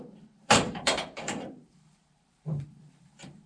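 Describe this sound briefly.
Metal clunks, scrapes and clicks of a door stop arm being worked through the slot in a 1952 Ford F1 truck door and lined up for its pin.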